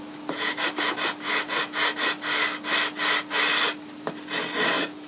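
Sandpaper on a hand sanding block rubbed back and forth along a mahogany guitar neck, about three strokes a second, shaping the neck grip. The strokes stop about four seconds in, with one last stroke just before the end.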